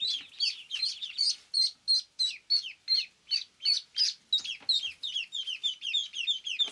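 Blue Swedish ducklings peeping: a continuous string of short, high peeps, about three to four a second, many of them falling in pitch.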